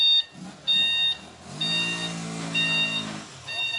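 Vehicle reversing alarm beeping about once a second, five beeps in all. A lower steady horn-like tone sounds for about a second and a half in the middle.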